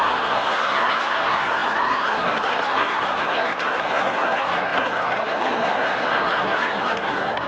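Audience laughing steadily, easing off slightly near the end.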